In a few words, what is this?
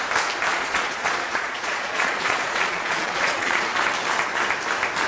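applause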